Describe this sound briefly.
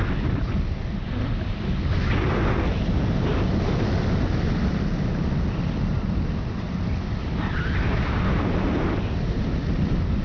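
Wind rushing over the microphone of a camera mounted on a hang glider's wing in flight.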